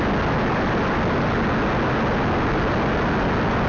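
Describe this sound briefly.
Steady, loud wind noise on the microphone of a motorcycle-mounted camera at highway speed, with the motorcycle engine droning steadily underneath.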